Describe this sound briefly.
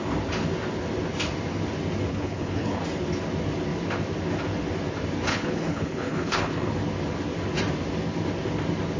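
Hotpoint front-loading washing machine in its wash phase, the drum turning and tumbling its load with a steady motor hum. A few sharp clicks or knocks come at irregular moments.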